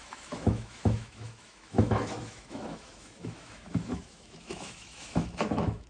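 Clear plastic bag crinkling as it is pulled off and crumpled, with a few knocks and thumps from handling a hard plastic carry case.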